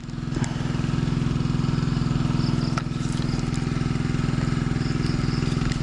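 Small engine running steadily at one constant speed, a low even hum, with a few short high chirps over it.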